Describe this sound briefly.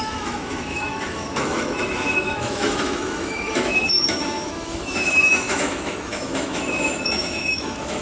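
Loaded open coal wagons (BOXN) of a freight train rolling past close by: a continuous rumble and clatter of wheels on rail.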